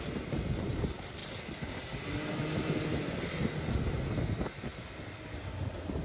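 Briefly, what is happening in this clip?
Side-by-side UTV engine running on a trail drive, its pitch rising and falling with the throttle over a steady rumble of the ride, with a few sharp knocks.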